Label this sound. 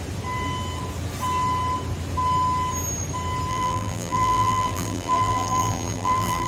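reach truck alarm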